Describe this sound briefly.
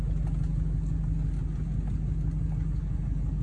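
Pickup truck engine and road noise heard from inside the cab while driving: a steady low rumble.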